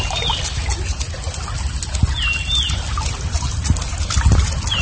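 Water trickling and dripping from a woven bamboo fish trap lifted out of shallow water. A bird's short whistled call, dipping then rising, sounds three times about two and a half seconds apart, over a steady high tone.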